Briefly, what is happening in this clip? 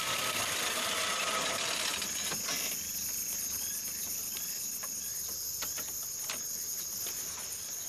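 Crickets chirping in a steady, high-pitched chorus.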